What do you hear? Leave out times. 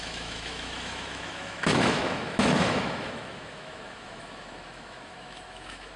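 Aerial firework shells bursting overhead.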